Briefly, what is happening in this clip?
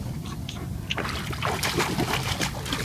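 A husky wading through shallow lake water, its steps splashing and sloshing.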